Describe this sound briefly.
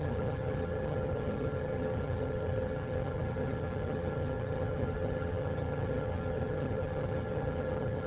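Myford lathe running, with a steady motor and drive hum.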